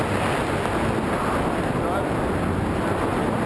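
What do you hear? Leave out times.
Steady, loud wind rushing over the camera's microphone during a tandem parachute descent under an open canopy.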